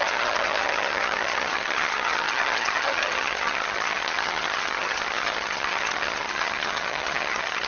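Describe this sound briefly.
Live audience applauding steadily in a concert hall.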